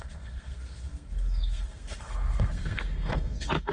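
A few sharp knocks and clunks in the second half, the loudest near the end, as the camera is handled and repositioned. Faint short bird chirps and a low wind rumble underneath.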